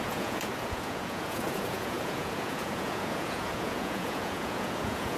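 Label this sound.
jay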